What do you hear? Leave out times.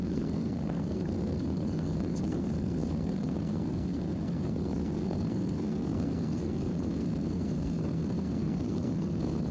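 Steady, deep cabin noise of a jet airliner climbing after takeoff: engine and airflow noise heard from inside the passenger cabin, even throughout.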